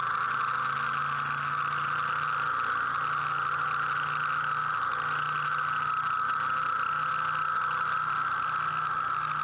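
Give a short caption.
Motorcycle engine running steadily while riding, under a constant rushing noise, as picked up by a dash camera's microphone mounted on the bike.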